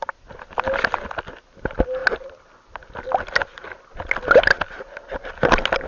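Water sloshing and gurgling around an underwater camera as it is swept through shallow water, in crackling surges a little over a second apart.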